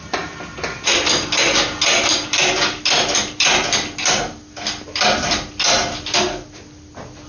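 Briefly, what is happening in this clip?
Metal clinks and clanks of hand tools and engine hardware as an engine is unbolted from a dyno stand and handled on a hoist.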